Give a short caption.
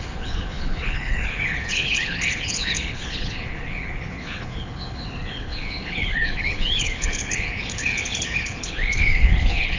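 A busy chorus of birds chattering and chirping over a low rumble.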